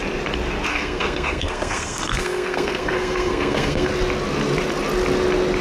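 Riding noise of a Riverside hybrid bicycle on a street: tyre and road noise with frequent small rattling clicks and a steady tone that fades in and out.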